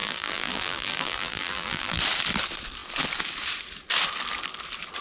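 Dry leaves, twigs and vines crackling and rustling as someone pushes on foot through dense undergrowth, with a few sharper snaps around the middle.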